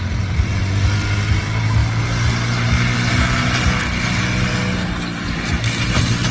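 Engine of a small homemade tractor running steadily as it drives past close by, a low, even engine note.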